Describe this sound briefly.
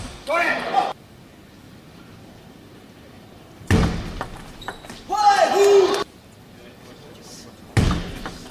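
Table tennis ball clicking rapidly off bats and table in three fast rallies, each a quick run of sharp ticks.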